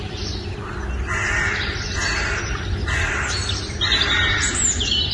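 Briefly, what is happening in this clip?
Wild birds calling.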